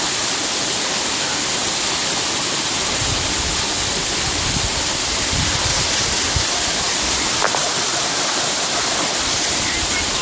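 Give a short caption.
Waterfall pouring into a partly frozen pool: a steady, even rushing of falling water.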